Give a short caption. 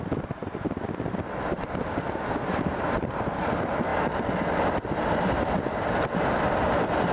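Road and wind noise inside a moving road vehicle travelling at speed, with frequent short knocks and rattles, growing gradually louder.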